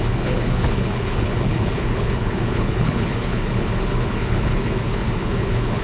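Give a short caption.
Steady hum of the bus's air conditioners running in the RV cabin.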